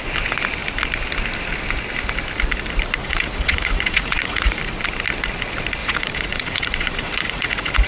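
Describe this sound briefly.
Kayak paddle strokes in shallow sea water: the blades dip and splash, and water drips off them as a steady scatter of small clicks and splashes, over a low uneven rumble.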